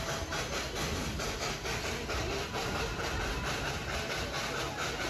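Narrow-gauge steam locomotive, former White Pass and Yukon No. 192, working steadily at the head of the train, its exhaust chuffing at about four to five beats a second. Heard from an open passenger coach a few cars back, over the steady rumble of the coaches.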